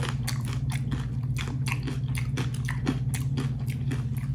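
A person chewing crunchy fried tortilla chips close to the microphone: a quick, uneven run of crisp crunches.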